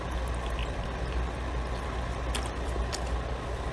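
A man drinking from a plastic water bottle, over a steady low hum, with a few faint clicks.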